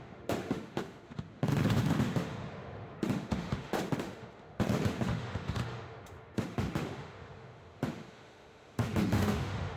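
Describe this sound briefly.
Aerial firework shells bursting in quick succession: a rapid run of sharp bangs, with several heavier booms among them.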